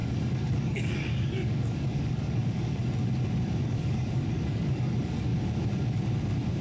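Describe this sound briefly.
Steady low rumble at an even level.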